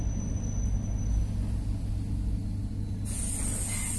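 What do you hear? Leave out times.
ER9M electric train running on the rails with a steady low rumble.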